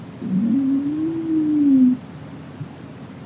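A woman's quiet, drawn-out closed-mouth "mmm" hum of emotion, starting about half a second in, rising and then slowly falling in pitch for under two seconds.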